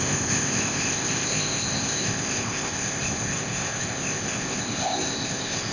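Night insects such as crickets chirring in a steady high chorus, over a low even hiss.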